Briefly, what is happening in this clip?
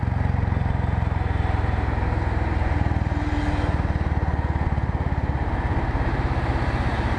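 Royal Enfield Bullet 350's single-cylinder engine running steadily as the motorcycle rides along in highway traffic.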